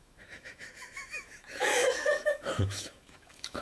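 A woman laughing: faint giggles about a second in, then a louder short run of laughter around two seconds in.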